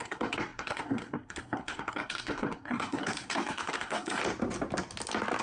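Thin clear plastic blister tray from an action-figure package crackling and clicking as hands flex it and pull the figure out: a rapid, irregular string of sharp plastic clicks.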